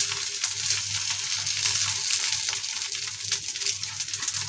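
Chila batter sizzling on a hot, lightly oiled non-stick tawa while a metal spoon spreads it in circles, the spoon scraping and ticking lightly against the pan.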